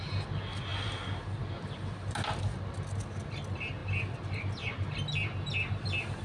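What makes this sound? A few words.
bird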